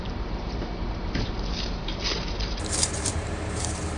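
Thin cellophane being unfolded and handled, giving scattered faint crinkles and crackles.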